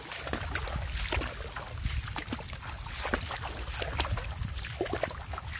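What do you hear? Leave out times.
Water splashing and sloshing in a shallow flooded rice field, with a low rumble of wind on the microphone.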